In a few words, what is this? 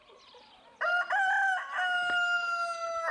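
rooster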